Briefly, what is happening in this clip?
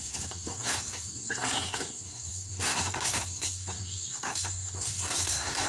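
Oil palm harvesting sickle (egrek) on a long pole working high in a palm's crown.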